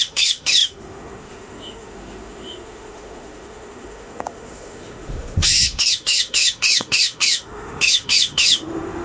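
Alexandrine parakeets squawking harshly in rapid runs of about five calls a second, each call falling in pitch. A short run ends about half a second in; a longer run starts around five and a half seconds in and breaks off briefly before four more calls near the end.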